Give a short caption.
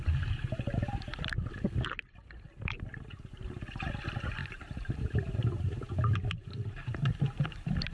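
River water heard underwater through an action camera's housing: a muffled low rush with gurgling bubbles and scattered small clicks.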